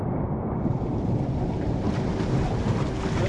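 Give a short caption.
Wind buffeting the microphone of a camera on a towed inflatable, with water rushing and splashing against the tube as it is pulled fast over the sea.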